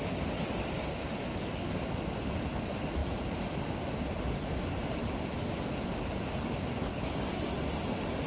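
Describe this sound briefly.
River water rushing steadily over a low weir, a continuous loud noise.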